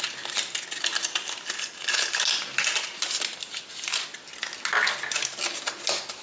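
Paper leaflet and small plastic wrapper of a Kinder Surprise toy rustling and crinkling as they are unrolled and opened, with light clicks of small plastic parts being handled. The rustles and clicks come irregularly, the loudest about five seconds in.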